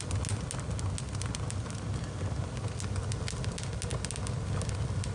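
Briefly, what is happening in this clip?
Wood fire with sneakers burning on the logs, crackling.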